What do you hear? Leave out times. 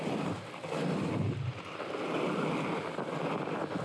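Wind buffeting the action-camera microphone over the rumble of a Rocky Mountain Blizzard fat bike's wide knobby tyres rolling on a packed-snow trail, with irregular bumps and rattles.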